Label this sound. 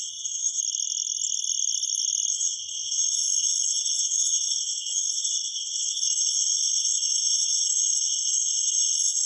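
insects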